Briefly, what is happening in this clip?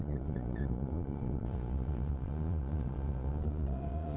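Wind rushing over the microphone on a moving electric motorcycle, with the thin, steady whine of the Velimotor VGX6's electric drive motor at road speed.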